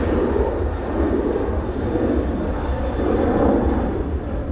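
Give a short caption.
Boeing 737-800 jet's twin CFM56-7B turbofan engines at takeoff thrust during the takeoff roll.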